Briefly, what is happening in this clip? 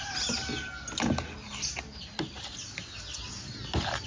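Repeated sharp taps and knocks of a spoon and boiled eggs against a bowl and a plastic container as the eggs are moved into the sauce. Hens cluck now and then in the background.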